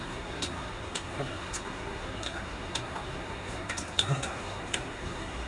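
Mukbang eating sounds: scattered light clicks and smacks of chewing braised chicken, with occasional small utensil clicks, a few each second.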